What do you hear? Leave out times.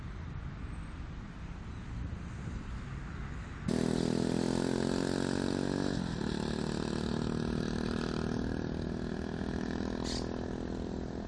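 Road traffic with wind on the microphone.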